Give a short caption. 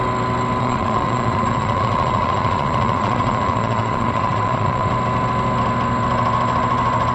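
Vertical milling machine running with a steady whine as its gear cutter takes the first cut into an aluminium gear blank.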